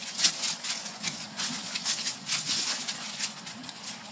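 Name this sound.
footsteps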